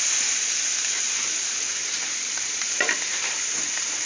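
Chickpeas sizzling steadily as they fry in oil in a metal pan while a metal spoon stirs them, with one sharp clink about three seconds in.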